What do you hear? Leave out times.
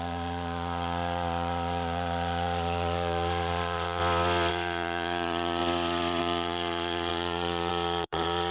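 Backpack power sprayer's small two-stroke petrol engine running steadily at high speed while spraying.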